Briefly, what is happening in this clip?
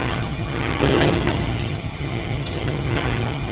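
Giant 4-metre humanoid robot side-stepping: its leg mechanisms run over a steady background hum.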